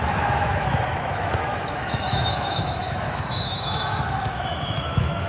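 Ball game on an indoor court: a ball bouncing and knocking on the hard floor again and again, with short high squeaks and voices in the background.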